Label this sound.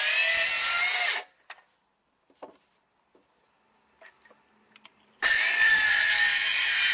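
circular saw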